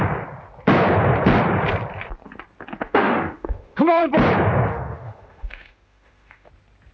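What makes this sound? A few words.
horse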